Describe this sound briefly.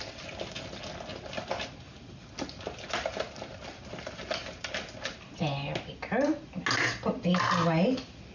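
Banana fritter batter being stirred in a plastic mixing bowl.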